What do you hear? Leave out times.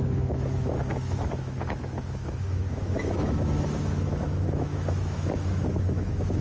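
Passenger ferry under way: its engines make a steady low hum, wind buffets the microphone, and water rushes along the hull.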